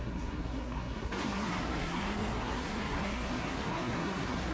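Train noise: a steady low rumble with a hiss over it. About a second in, the hiss suddenly becomes louder and brighter.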